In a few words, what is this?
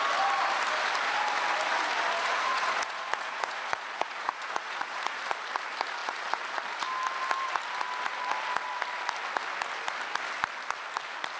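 applause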